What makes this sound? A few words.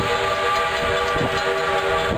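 steam whistle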